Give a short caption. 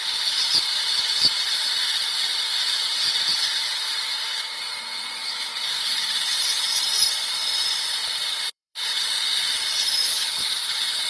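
Surgical dental handpiece drilling an impacted wisdom tooth under irrigation: a steady high whine over a hiss.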